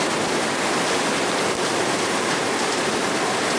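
Steady, even hiss of background noise from the room and microphones, with a faint tick about one and a half seconds in.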